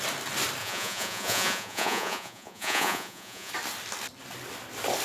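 Plastic courier mailer bag and bubble wrap crinkling and rustling as a parcel is cut open and handled. The noise comes in uneven surges, loudest about a second in, about two and a half seconds in, and near the end.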